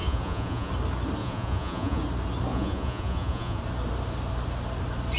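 Caged Trinidad bullfinch giving two short, sharp high chirps about five seconds apart, over a steady low hum.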